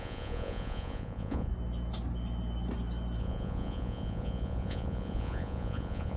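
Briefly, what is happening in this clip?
City transit bus heard from inside the passenger cabin, with general cabin noise.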